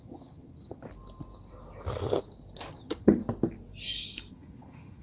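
Drinking glass set down on a wooden tabletop: a quick cluster of sharp knocks a little past the middle, after softer handling sounds.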